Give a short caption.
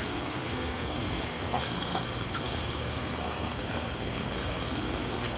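A steady high-pitched tone runs throughout, with faint soft water sounds at scattered moments.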